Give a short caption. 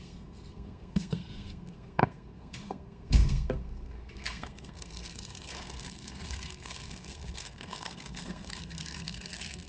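Tissue paper rustling and crinkling as it is peeled open and unfolded, with a sticker seal being peeled off.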